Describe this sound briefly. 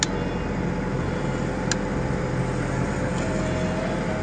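York 2.5 hp inverter air conditioner's outdoor unit running with its compressor just started and still below full load: a steady mechanical hum.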